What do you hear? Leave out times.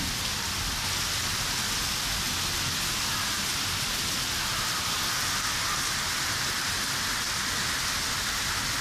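Steady rain falling during a thunderstorm.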